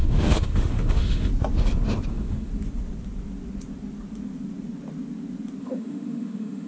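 Wind buffeting the microphone as a heavy low rumble that eases after about three seconds, over a steady low hum, with several knocks and clicks of handling in the first two seconds.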